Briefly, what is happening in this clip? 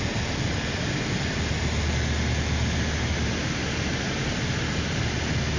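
Light aircraft's engine and propeller droning steadily, heard inside the cabin with loud rushing airflow.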